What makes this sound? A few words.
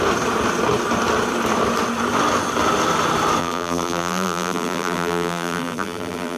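blender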